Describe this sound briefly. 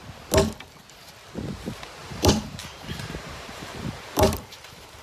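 Axe chopping into an old, weathered wooden beam lying on the ground.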